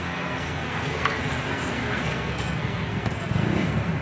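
Steady low rumble and hiss of background noise, growing a little louder about three and a half seconds in.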